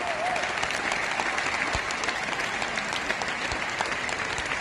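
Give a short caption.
Large arena audience applauding steadily, a dense wash of clapping throughout, with a few short voices or calls rising faintly above it.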